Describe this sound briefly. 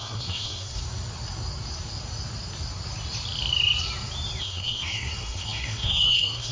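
Outdoor insect chorus.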